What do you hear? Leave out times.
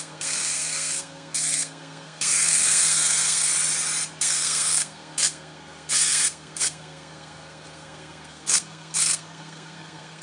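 An aerosol spray-paint can hissing in a series of short bursts over a steady low hum.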